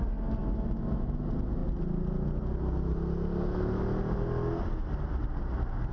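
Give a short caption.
Corvette V8 fitted with a new camshaft, heard from inside the cabin under hard track driving. The engine note climbs several times under acceleration and falls back between pulls, over a steady rush of road and wind noise.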